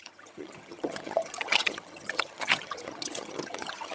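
Sea water lapping and slapping against the hull of a small rowboat, with irregular splashes over a wash of open-water ambience, fading in from silence just after the start.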